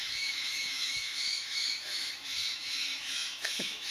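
Parrots chattering steadily in the background as a high-pitched twitter, with one short falling note near the end.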